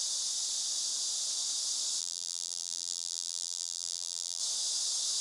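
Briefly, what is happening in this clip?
Chorus of summer cicadas: a steady, dense, high-pitched drone that does not let up.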